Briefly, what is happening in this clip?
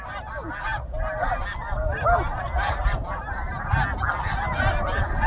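A flock of snow geese calling.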